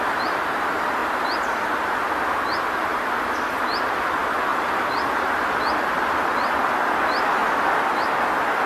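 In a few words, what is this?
bird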